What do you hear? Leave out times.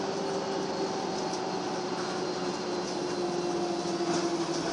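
Karosa B941E articulated city bus heard from inside the passenger cabin while driving: a steady drone of engine, drivetrain and road noise with a faint whine that slowly drifts in pitch.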